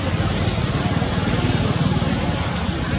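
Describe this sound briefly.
Steady outdoor background noise.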